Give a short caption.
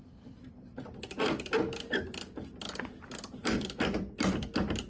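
Socket ratchet clicking as it is worked back and forth on a stubborn suspension clevis bolt to free up its threads.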